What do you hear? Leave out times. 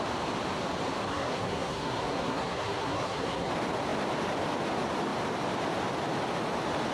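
Mountain stream rapids: water rushing steadily over boulders and small cascades.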